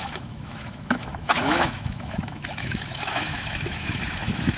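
Shallow muddy water splashing and sloshing as a person wades and moves through it, with two sharper splashes between one and two seconds in.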